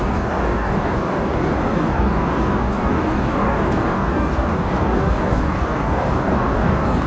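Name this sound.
airliner cabin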